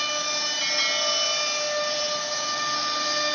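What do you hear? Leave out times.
CNC router spindle running at a constant high speed, a steady high-pitched whine over a hiss, as its carving bit cuts a relief pattern into a wooden board.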